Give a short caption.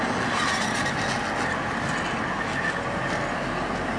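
Miniature model car running on a wet skid-pan track.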